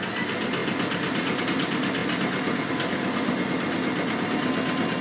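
Singer electric sewing machine running at steady speed while stitching, with a rapid, even clatter of stitches. It stops suddenly shortly before the end.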